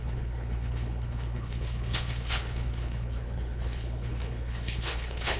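Foil trading-card pack wrappers being torn open and crinkled by hand, in short crackly rips near the start, twice around the middle and twice near the end, over a steady low electrical hum.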